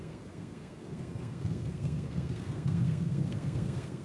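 Muffled hoofbeats of a cantering horse on indoor arena sand: a low rumble that grows louder about one and a half seconds in as the horse comes nearer.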